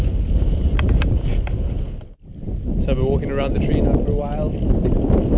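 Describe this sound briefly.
Strong wind buffeting the camera microphone: a loud, steady low rumble.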